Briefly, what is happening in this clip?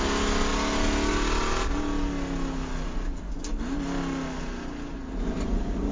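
A 1968 Ford Mustang race car's V8 heard from inside the cabin, revving hard as it pulls up through the gears and dropping in pitch on lifts and downshifts into corners.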